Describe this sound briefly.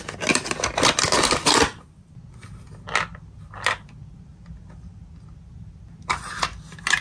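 Hands handling plastic toys and their packaging.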